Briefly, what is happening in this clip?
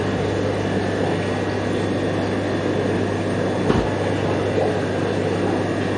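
Aquarium air pumps and sponge-filter aeration running.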